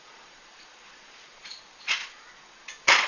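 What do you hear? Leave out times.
Handling noise: a few light clicks and taps as small plastic toys and toy furniture are moved about.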